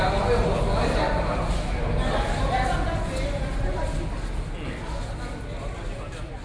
Funeral, Taoist chanting, Zoom H4n+ Soundman OKM II
台中市, 中華民國